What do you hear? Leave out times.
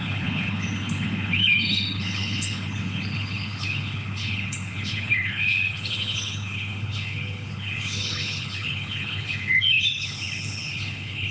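Small songbirds singing and calling: overlapping high chirps, short trills and whistled notes, over a low steady rumble.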